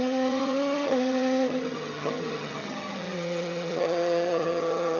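Onboard sound of an IndyCar's 2.2-litre twin-turbo V6 at racing speed: the engine note climbs with quick upshifts about once every half to one second, then falls away as the driver lifts off through the corner, and picks up again about four seconds in.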